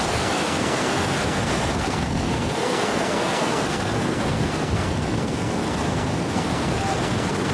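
Fast river water rushing and breaking over a standing wave in high water, a steady loud noise, with wind buffeting the microphone.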